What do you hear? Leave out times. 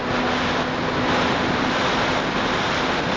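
Model airplane's motor and propeller running at a steady speed, a constant hum heard from on board, with wind rushing over the onboard camera.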